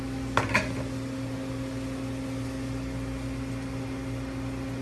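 Steady low machine hum of shop kitchen equipment, with one brief sharp click or rustle just under a second in.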